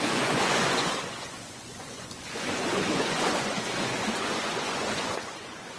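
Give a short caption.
Waves washing in.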